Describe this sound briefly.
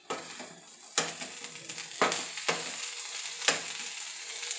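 Spatula stirring a thoran of banana and red cowpeas in a nonstick frying pan.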